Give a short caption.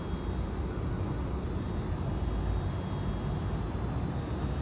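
2009 NABI 40-LFW diesel-electric hybrid city bus running while stopped close by: a steady low rumble.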